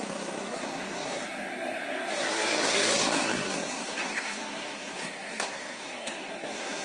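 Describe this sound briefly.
Road traffic: vehicles passing one after another, each swelling and fading.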